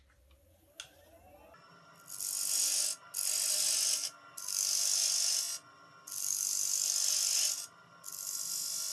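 A wood lathe motor spins up with a rising whine, then runs steadily. A spindle gouge cuts the spinning wooden disc in five passes, each a loud scraping hiss lasting about a second, truing the disc round. The motor winds down near the end.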